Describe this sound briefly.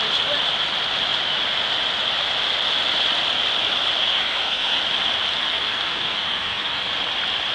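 Fast-flowing floodwater of a swollen river rushing past, a steady hiss of churning water.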